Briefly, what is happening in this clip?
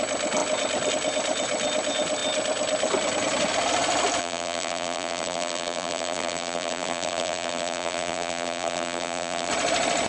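Boat engine running steadily, a mechanical drone heard on board.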